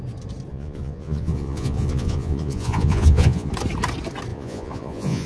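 A raccoon clambering about inside a car: light clicks and scratches from its claws on the seats and dashboard, over a low rumble that swells in the middle and fades.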